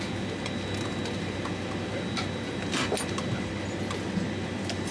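Steady hum and rush of a parked airliner's cabin and galley air, with a few light clicks of plastic cups being set down on the galley counter.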